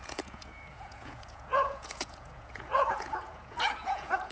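A dog yipping in short, high barks: a few spaced ones at first, then a quicker run near the end. Two sharp clicks fall between them.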